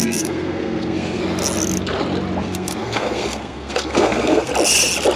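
A steady low hum for about three seconds. Then, from about three and a half seconds in, a couple of seconds of irregular water splashing: the hooked bonito thrashing at the surface during the fight.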